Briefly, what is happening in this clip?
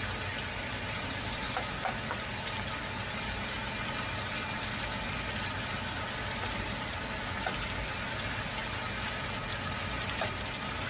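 Sliced onions and minced garlic sautéing in a non-stick wok: a steady, soft sizzle, with a few sharp clicks of the spatula against the pan.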